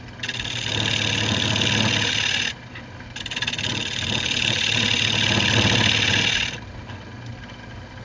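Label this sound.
wood lathe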